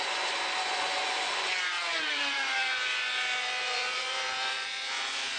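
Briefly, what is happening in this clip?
Bernardo 330 mm thickness planer running with a steady pitched whine from its motor and cutterhead.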